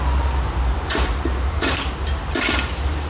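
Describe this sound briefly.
Irregular sharp clicks and knocks of a hand tool scraping and striking gravel and debris during yard clean-up, over a steady low rumble.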